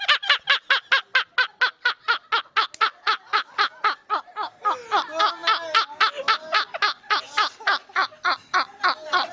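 Two men laughing hard: a long, unbroken run of rapid, even "ha-ha" bursts, about five a second, with a lower-pitched laugh joining about halfway through.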